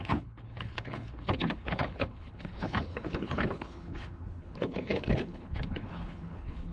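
Irregular clicks, knocks and crackles of a hard clear plastic clamshell pack of magnetic trailer lights being handled, with its cable being pulled out.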